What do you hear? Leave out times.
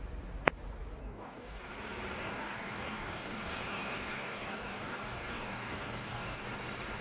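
Steady high-pitched chirring of crickets.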